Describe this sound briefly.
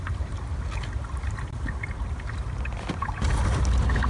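A faint low rumble.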